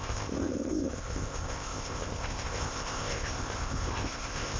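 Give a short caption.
Trials motorcycle running at low revs down a rocky lane, with short louder bursts of throttle several times and a few sharp knocks of the bike over stones.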